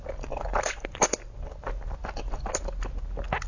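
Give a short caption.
Noodles in spicy sauce being slurped and chewed, with wet mouth clicks and crunchy bites of the celery and pickle slices. Several longer, louder slurps stand out against steady chewing.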